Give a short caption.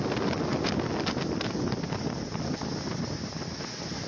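Small motorboat under way at speed: engine hum with water rushing past the hull and wind buffeting the microphone.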